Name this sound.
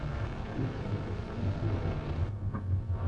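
storm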